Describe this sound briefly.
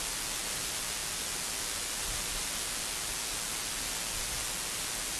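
Steady hiss of static with a faint low hum underneath.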